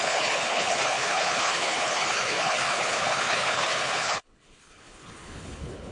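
McDonnell Douglas MD-11 freighter's three jet engines running at climb power just after takeoff: a loud, steady roar with a few steady tones. It cuts off suddenly about two-thirds of the way through, giving way to a quieter low rumble with a rising whoosh near the end.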